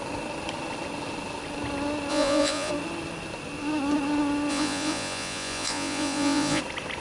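A flying insect buzzing close by, its low hum coming and going in several spells. A single sharp click about six seconds in.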